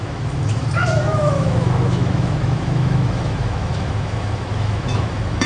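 A short whimper that falls in pitch, about half a second in, over a steady low hum. Near the end comes a sharp click, like a ceramic mug set down on a table.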